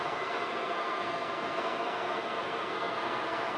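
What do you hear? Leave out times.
Monarch Model 61 toolroom lathe running at its top spindle speed of 800 RPM, the chuck spinning on the headstock. A loud, steady whine of several held tones over an even hiss, unchanging throughout.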